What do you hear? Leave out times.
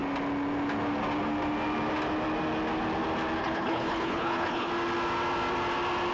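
Ethanol-fuelled racing super truck's engine at speed, heard from inside the cab.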